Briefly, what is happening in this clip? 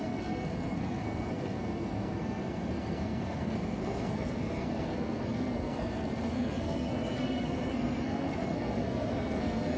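Berlin-Warszawa-Express passenger coaches rolling past in an underground station: a loud, steady rumble with thin squealing tones from the wheels.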